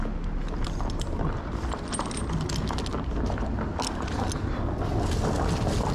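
A tree climber's metal gear clinking and rattling as he moves about, with scattered clicks and a sharper knock about four seconds in.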